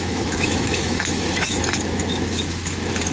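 Metal spoon scraping and clinking against a small mortar as chili paste is scooped out, a scatter of sharp clicks and scrapes at irregular intervals, over the steady hiss of a portable butane gas stove.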